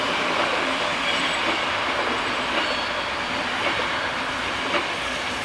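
SBB double-deck passenger train with an Re460 locomotive passing at speed: a steady rush of wheels rolling on the rails, with a few faint clicks.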